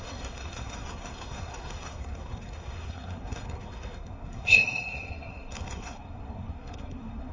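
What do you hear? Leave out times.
EF64 electric locomotive hauling 12-series coaches, approaching slowly with a steady low rumble and faint hum and some light rapid clicking.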